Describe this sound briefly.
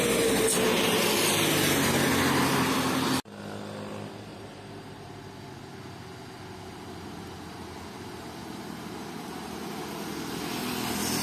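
Diesel cargo trucks driving past on a road one after another, engines running over tyre noise.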